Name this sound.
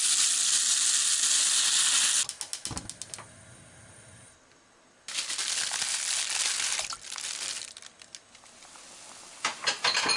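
water tap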